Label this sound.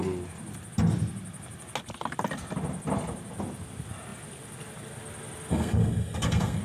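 rocks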